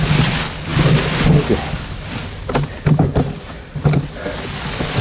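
Wind on the microphone over a steady low hum that fades in and out, with a few sharp knocks about halfway through.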